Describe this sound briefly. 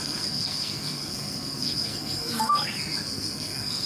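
Steady, high-pitched chirring of an insect chorus.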